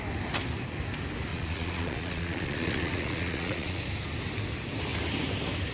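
Sea washing on a beach under wind buffeting the phone microphone, as a steady rushing noise with a low rumble. There is one brief click about half a second in.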